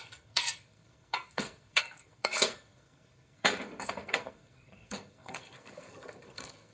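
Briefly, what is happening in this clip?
Kitchen utensil sounds: a knife knocking and scraping on a wooden cutting board and against a speckled enamel pot, and a spoon stirring in the pot.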